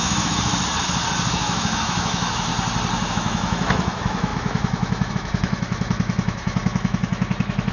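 Norwood bandsaw mill sawing black walnut: the band blade hisses through the log over the engine. About halfway, after a sharp click, the cutting noise dies away as the cut finishes, leaving the mill's small engine running with a steady pulsing idle.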